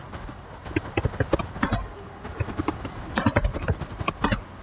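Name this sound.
keyboard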